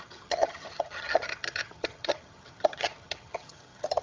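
Light clicks and scrapes of a cut-open Wix oil filter's metal canister being handled as its pleated element is worked out, with a quick run of clicks near the end.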